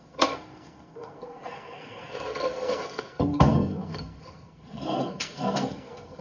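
Floor jack carrying a Ford 9-inch rear axle being pushed across a concrete floor: rolling, scraping and clanking of metal, with a couple of sharp knocks early on and a louder rattling stretch from about halfway.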